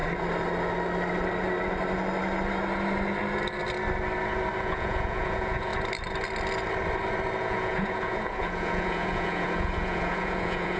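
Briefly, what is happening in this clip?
Locost race car's engine pulling hard at high revs, heard from the open cockpit over a steady rush of wind and road noise.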